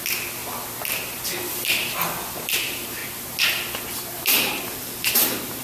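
Finger snaps keeping a steady slow beat, about one every 0.8 seconds, with no instruments playing yet.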